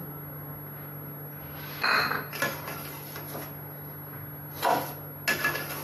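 A steel spoon clinking and scraping against a steel cooking pot as vermicelli in milk is stirred: a few sharp clinks, the loudest about one and a half seconds in, over a steady low hum.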